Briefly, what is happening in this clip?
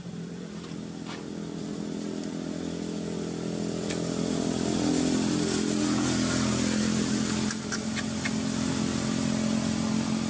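Engine of a passing motor vehicle.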